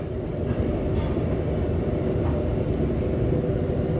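A steady low rumble of noise that holds level throughout.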